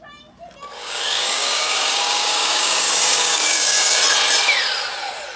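DeWalt sliding compound miter saw cutting through a pressure-treated pine board: the motor starts about half a second in, runs loud and steady through the cut, then its pitch falls as the blade spins down near the end.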